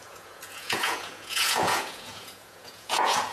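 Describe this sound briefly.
Kitchen knife slicing spring onions lengthwise into strips on a wooden cutting board: three short cutting strokes.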